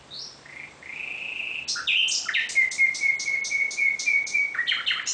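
Common nightingale singing one phrase that starts about half a second in: a few short notes and a long held whistle, then a fast run of loud repeated notes at about five a second, ending in a few sharp notes.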